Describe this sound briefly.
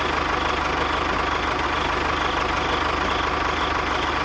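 Tractor engine idling steadily with a rapid, even chugging.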